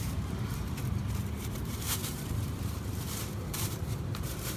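Steady low rumble of outdoor street noise, with a few short sharp clicks and taps at irregular spacing.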